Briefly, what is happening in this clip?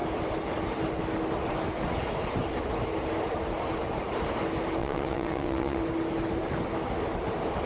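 Electric train of the JR Kyushu Kagoshima Line running at speed through a rail tunnel, heard through an open carriage window: a loud, steady rush of wheel and track noise with a steady hum underneath.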